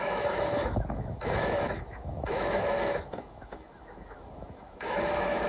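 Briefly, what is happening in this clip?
Warn electric winch on an ATV log-trailer crane running in about eleven short spurts of motor whine, jogged on and off by its corded remote while it hauls a chicken coop along the ground.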